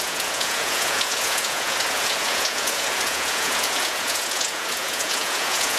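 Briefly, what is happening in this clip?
Steady rain pouring down, an even hiss of drops hitting the ground, leaves and wet paving.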